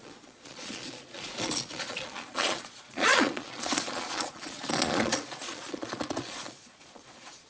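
The zipper of a Fjällräven Kånken canvas backpack being pulled in several rasping strokes, with the fabric handled between them.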